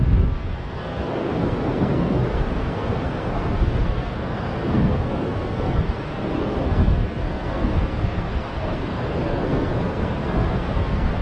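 Rough, storm-driven surf breaking continuously, a dense wash of waves that swells and eases every second or two. Wind gusts on the microphone.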